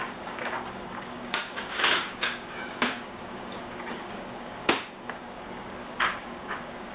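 A sheet of paper rustling and tapping against the plastic auto sheet feeder tray of an Epson F570 printer as it is handled: a string of short, sharp rustles and light knocks, over a steady low hum.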